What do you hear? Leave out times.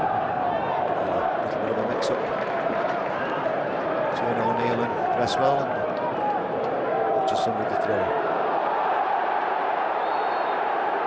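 Football stadium crowd noise: a steady mass of voices with a wavering, drawn-out chant running through it. Occasional sharp knocks of the ball being kicked cut through.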